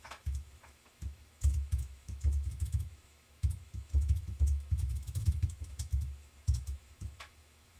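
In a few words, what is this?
keyboard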